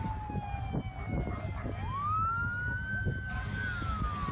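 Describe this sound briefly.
Emergency vehicle siren wailing.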